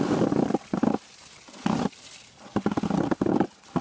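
Skis scraping over snow in rough, uneven bursts of noise, which stop for a while after about a second and come back near the end.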